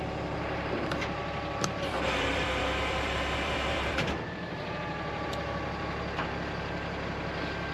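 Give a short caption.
Truck engine running steadily to drive a truck-mounted crane, with hydraulic whines that rise and fall in pitch as the crane works.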